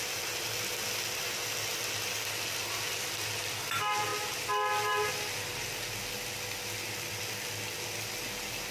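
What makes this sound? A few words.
frying masala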